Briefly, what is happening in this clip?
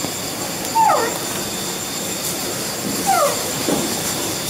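Baby macaque giving short, thin cries that each fall quickly in pitch, about seven of them spread through the stretch.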